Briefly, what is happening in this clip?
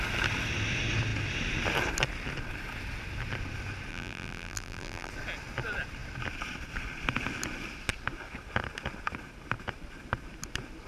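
Skis or snowboard sliding over packed snow.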